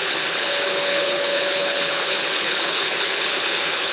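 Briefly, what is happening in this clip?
Integrated dust-extraction vacuum, switched on from the 3x4 sander's trigger, running steadily with a constant rushing airflow and a steady motor whine.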